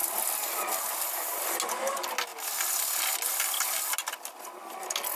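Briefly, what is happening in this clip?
Hand rubbing and wiping on a wet carbon-fiber fender panel with a cloth and sanding pad, in stop-start strokes with scattered small clicks and knocks.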